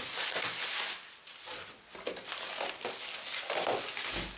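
Clear plastic bag crinkling and rustling as it is handled and pulled out of a cardboard box, in irregular bursts, loudest about half a second in and again about three and a half seconds in.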